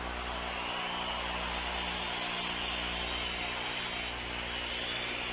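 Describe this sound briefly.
A steady electrical hum runs under a constant noisy wash of crowd noise from the arena, with no single event standing out.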